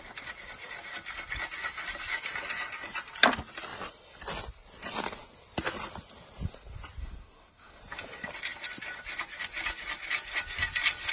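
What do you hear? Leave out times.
Soil being sifted through a hand-held wire-mesh dirt sifter over a bedded foothold trap.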